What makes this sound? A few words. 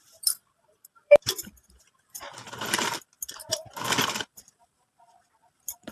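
sewing machine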